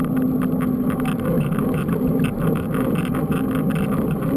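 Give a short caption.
Steady road noise from a moving mountain bike: knobby tyres humming on asphalt and wind rushing over a handlebar-mounted camera, with a low hum that drifts slightly in pitch as speed changes.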